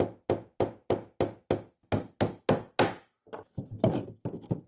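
A resin 3D-printed hammer (Formlabs Tough 2000) tapping a metal nail into wood in quick strokes, about four a second. A few harder blows fall a little past the middle, and lighter taps follow as the nail goes in.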